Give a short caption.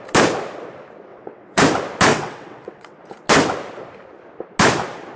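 Three rifles fired together in a rapid volley.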